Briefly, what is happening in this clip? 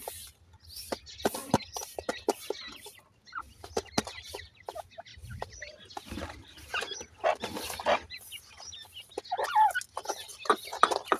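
Francolin hen clucking and chicks cheeping as they forage on gravel.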